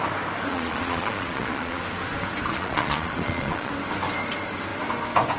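Caterpillar 365C L hydraulic excavator's diesel engine running steadily while it swings and works a bucket of dirt during backfilling, with a run of sharp knocks near the end.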